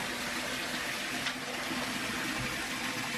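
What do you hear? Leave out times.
Bathtub faucet running, water pouring steadily into a filling tub.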